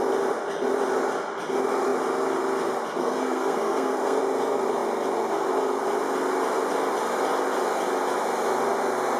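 An electric machine running steadily, a continuous whirring hum with wavering tones.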